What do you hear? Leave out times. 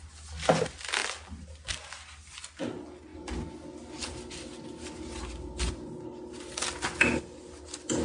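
Papers and a folder being handled and set down on a lectern, a series of sharp knocks and paper rustles picked up close by the lectern microphone, with a steady hum under much of it.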